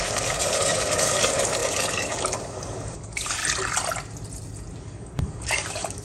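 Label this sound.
pouring water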